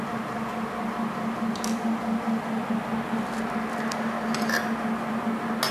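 Steady low hum in the room with a few light metal clicks as a screwdriver and a sewing machine's removed needle plate are handled, and one sharper clack near the end.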